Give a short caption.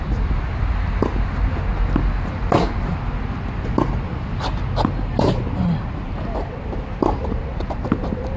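Tennis balls struck by racquets in a baseline rally.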